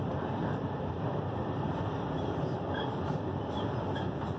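České dráhy railjet passenger train running on the line, heard from on board: a steady, even rumble of wheels on rail and coach noise, with faint light ticks.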